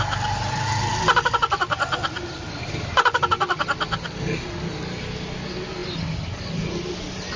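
A motor vehicle's engine running in the street, with a rapid rattling pulse that comes and goes in three spells of about a second each in the first half.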